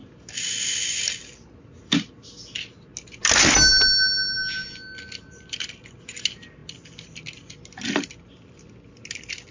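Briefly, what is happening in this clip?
Plastic toy train engine and coach being handled and set down on a wooden table: scattered small clicks and taps.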